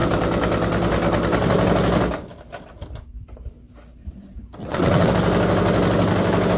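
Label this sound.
sewing machine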